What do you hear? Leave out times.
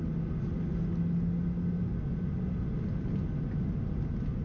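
Cabin noise of a Boeing 737-800 taxiing, heard over the wing: its CFM56-7B engines running at taxi thrust under a steady low rumble and hum.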